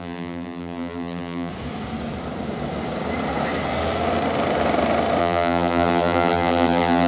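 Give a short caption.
A pack of two-stroke Rotax Max racing karts going past at speed, many engines revving at overlapping pitches that rise and fall. The sound builds, fades.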